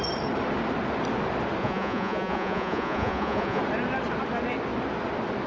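Loud, steady machinery noise of a ship's engine room with a low drone underneath, starting abruptly. Faint voices are heard under it about two-thirds of the way in.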